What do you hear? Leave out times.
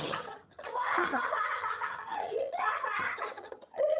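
A baby laughing in repeated bursts of giggles.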